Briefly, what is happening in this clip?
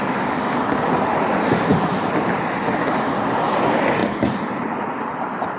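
Road traffic from cars on the adjacent street, a continuous rush of tyres and engines.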